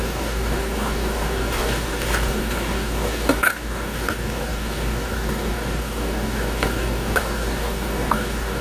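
Steady low hum and hiss with about six short, sharp clicks: a close pair about three and a half seconds in, another just after, and three more spaced out near the end.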